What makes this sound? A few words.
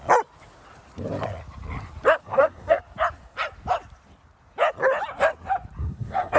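dog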